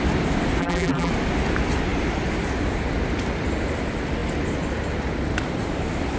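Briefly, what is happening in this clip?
Steady low rumble of ocean surf breaking on the rocks below, with a few faint ticks.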